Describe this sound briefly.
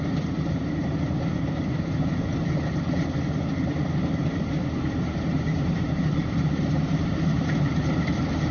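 Maxxi Bimo 102L combine harvester's engine running steadily in a flooded rice field, growing louder as the machine comes closer.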